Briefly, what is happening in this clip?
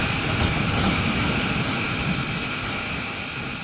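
Motorcycle riding along a road: steady engine and wind noise as heard from a camera mounted on the bike.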